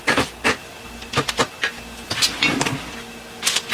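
Halved butternut squash being set down and shifted on a parchment-lined metal baking sheet: a scattered series of light knocks and taps.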